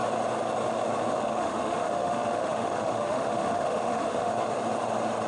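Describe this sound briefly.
Electric countertop grain mill, a Mockmill, running steadily as it grinds wheat into flour, with a stand mixer kneading dough underneath. A loud, even motor drone that does not change.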